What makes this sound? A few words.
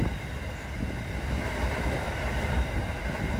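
freight train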